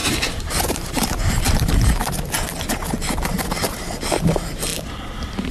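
Knife sawing through a pumpkin's rind to cut out a lid, a dense run of crunching, scraping clicks that stops about four and a half seconds in.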